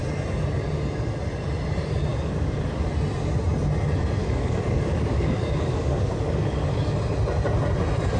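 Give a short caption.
CSX freight train's double-stack container well cars rolling past, their wheels on the rails making a steady rumble and rattle.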